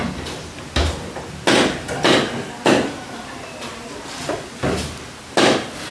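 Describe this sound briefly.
A series of sharp knocks and clunks at uneven intervals, about ten in all, like hard objects being set down or bumped.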